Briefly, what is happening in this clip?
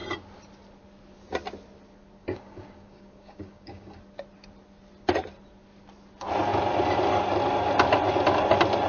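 Short clinks and knocks of steel plates and tools being handled.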